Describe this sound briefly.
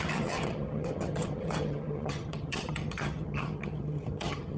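Irregular taps, clicks and scrapes of kitchen work as a cake is cut up and packed for freezing, over a steady low hum.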